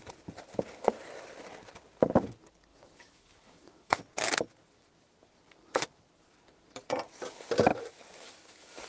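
Plastic cling film crinkling and rustling in short irregular bursts, with scattered ticks, as it is pulled from the roll and pressed around a glass bowl.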